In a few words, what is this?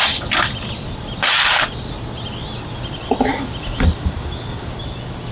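impacts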